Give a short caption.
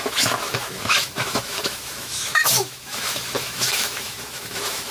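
Bed sheet and pillowcase fabric being handled as a pillow is worked into its case: irregular rustling and soft taps.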